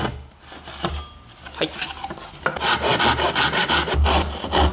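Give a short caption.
Japanese pull saw cutting through a thin wooden panel in quick, even strokes, trimming it flush along the side of a wooden drawer box.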